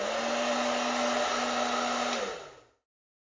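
Hair dryer switched on with a click, its motor spinning up within a fraction of a second to a steady whine over a rush of blown air. About two seconds in it clicks off and the motor winds down, dying away within about half a second.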